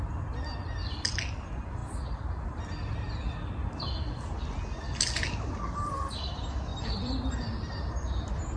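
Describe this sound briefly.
Birds chirping in short repeated calls over a steady low rumble of wind on the microphone.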